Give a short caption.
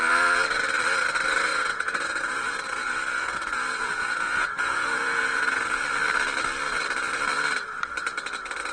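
KTM 250 two-stroke dirt bike engine running on a trail climb, its pitch rising and falling as the throttle is worked, with scattered clicks and knocks.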